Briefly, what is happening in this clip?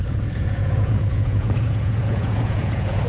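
Small boat's motor running steadily at a constant low pitch while the boat moves, with water rushing along the hull.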